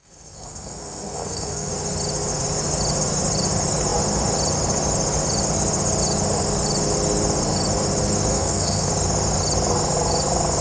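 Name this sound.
cricket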